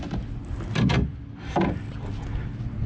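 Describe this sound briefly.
Hollow knocks and thumps on a canoe hull, coming at uneven intervals as the paddle and the paddler's movements bump the boat while it is launched.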